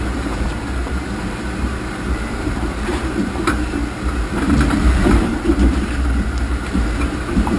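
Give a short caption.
Off-road vehicle engine running at low speed as it crawls over a rocky, muddy trail, with an uneven low rumble.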